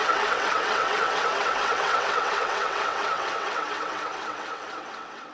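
Akiara mini sewing machine's small electric motor switched on and running at steady speed to wind thread onto the bobbin, a high whir that starts suddenly. It dies away over the last second or so.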